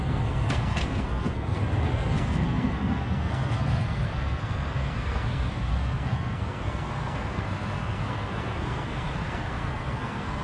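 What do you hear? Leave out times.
A low-floor tram running past close by on its rails.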